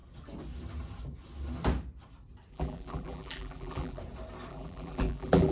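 Rope running through the pulleys of a ceiling kayak hoist as a kayak is lowered, with uneven rustling and a series of knocks and rattles. The loudest knocks come near the end.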